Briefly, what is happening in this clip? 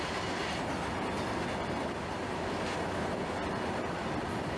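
Long freight train of covered goods wagons rolling past close by: loud, steady rumble and clatter of wagon wheels on the rails. A faint steady high tone rides over it.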